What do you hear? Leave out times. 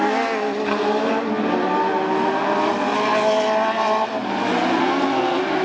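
Several Buggy 1600 autocross buggies racing on a dirt track, their engines revving up and down through gear changes. Two or more engine notes overlap as the cars pass.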